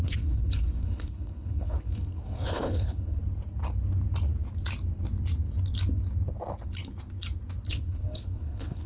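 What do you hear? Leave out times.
A person chewing mouthfuls of hand-eaten rice, dal and vegetables close to the microphone, with many irregular wet smacks and clicks of the mouth. A steady low hum runs underneath.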